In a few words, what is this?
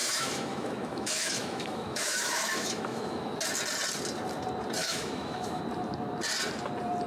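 scraping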